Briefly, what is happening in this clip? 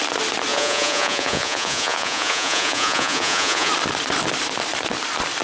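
Steady rain falling, with a dense, even spatter of drops striking hard surfaces close by.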